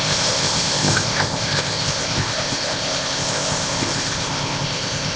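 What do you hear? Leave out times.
Double-head wood drilling and milling machine running: a steady motor hum under a high hiss.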